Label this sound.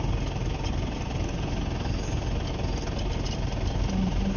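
vehicle engine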